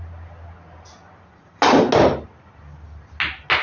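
Pool balls clacking hard during a shot on a pool table: two loud clacks in quick succession about halfway through, then two more near the end.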